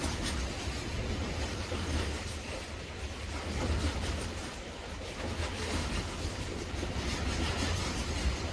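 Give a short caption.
Freight train container wagons rolling across a concrete rail bridge.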